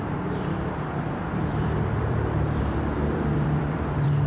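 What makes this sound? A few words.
birds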